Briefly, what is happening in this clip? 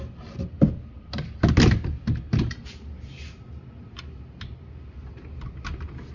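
Wooden buffet cabinet being handled: its doors and drawers opening and closing with scattered knocks and clacks.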